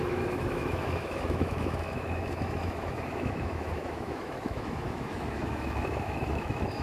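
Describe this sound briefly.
Diesel engine of a JCB Loadall 535 telehandler running steadily throughout, its level swelling and dipping a little.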